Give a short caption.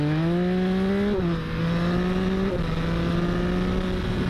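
Yamaha XSR900's 890 cc three-cylinder engine under hard acceleration.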